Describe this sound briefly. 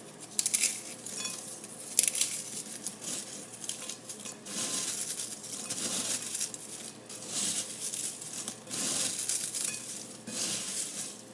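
Ritz crackers being crushed into crumbs.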